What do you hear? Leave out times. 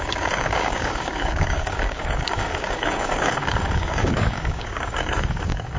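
Wind buffeting the microphone, a rough, gusting rumble that rises and falls.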